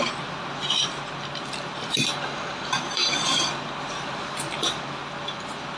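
Metal spoon clinking against a stainless-steel bowl and the bowl knocking on the tabletop as it is picked up and set down: several short sharp clinks and knocks, the loudest about two seconds in.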